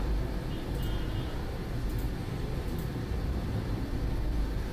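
Steady low background rumble, with a few faint mouse clicks at intervals.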